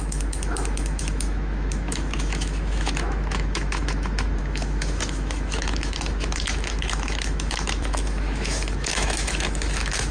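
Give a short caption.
Plastic pens and their packaging handled by hand: scattered small clicks and rustles.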